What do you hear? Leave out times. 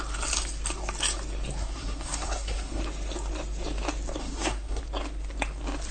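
Close-up chewing of crisp fried samosa pastry: a steady run of small, irregular crunches and crackles from the mouth.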